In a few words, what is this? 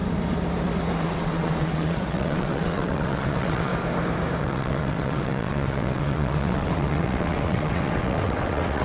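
freight train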